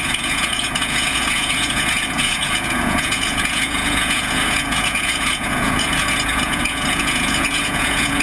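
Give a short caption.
Riding lawn tractor's small engine running steadily while the tractor is driven, heard close up.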